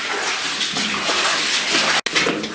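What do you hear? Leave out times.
Footsteps splashing and sloshing through shallow water on a mine tunnel floor, in an uneven walking rhythm.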